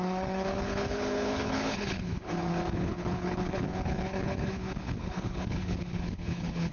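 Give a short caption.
Onboard engine of a car-engined open-wheel track car at full pace.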